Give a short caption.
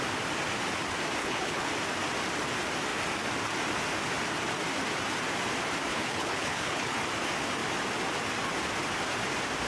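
Mountain stream rushing over a bedrock slab.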